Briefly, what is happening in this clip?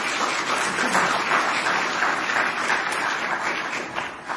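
Congregation applauding.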